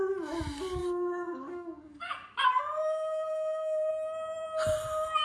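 Small curly-coated dog howling twice: a first howl that falls in pitch over about two seconds, then after a short break a longer, steadier howl.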